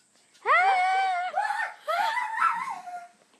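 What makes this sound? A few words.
girl's scream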